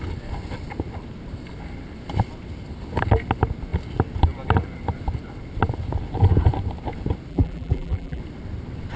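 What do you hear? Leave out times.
Handling noise from a body-worn GoPro as a neoprene wetsuit is being taken off: scattered knocks and taps.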